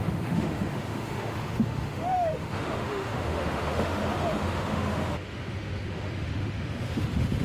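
Diesel engine of a backhoe loader running steadily while it clears landslide debris from the road edge, with faint voices in the background. The sound drops in level about two-thirds of the way through, at a change of shot.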